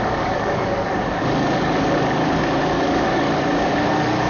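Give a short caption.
Go-kart engine running while the kart is driven around the track, its pitch rising and falling as the throttle is opened and eased through the corners, with a steady high whine alongside.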